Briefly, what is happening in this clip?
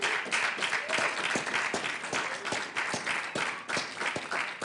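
Audience applauding, with separate claps easy to pick out.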